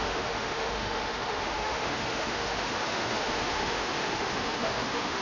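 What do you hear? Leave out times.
Steady rushing noise of a sightseeing boat under way, water and air rushing past, with a faint steady hum running through it.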